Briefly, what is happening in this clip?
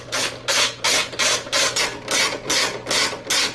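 Hand work on a snowblower's plastic muffler cover.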